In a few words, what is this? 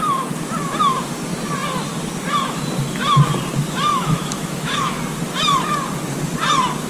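bird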